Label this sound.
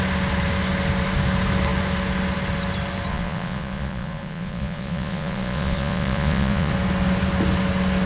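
telehandler engine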